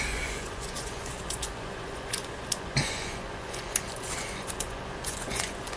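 A chocolate bar's plastic wrapper being handled, with scattered crinkles and small clicks and two short louder rustles, one just after the start and one about two and a half seconds in.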